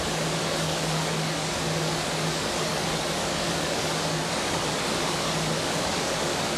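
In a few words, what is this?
background noise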